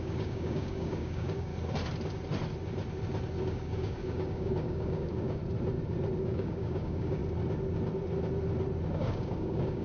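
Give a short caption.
Electric-assisted rail bike rolling along steel rails.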